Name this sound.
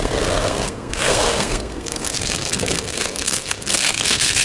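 masking tape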